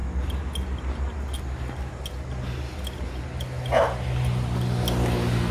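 A dog barking, once just after the start and once more about three and a half seconds in, over a steady low rumble. A low hum builds near the end.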